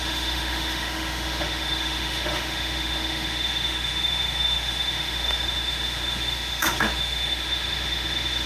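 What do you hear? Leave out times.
Cube 3 3D printer running its purge cycle, its gears turning to push filament through the print jet.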